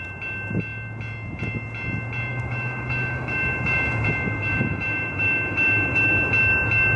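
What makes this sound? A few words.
crossing bell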